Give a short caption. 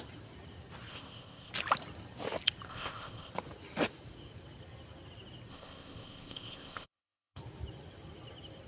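Steady chorus of insects at dusk, a high, evenly pulsing trill.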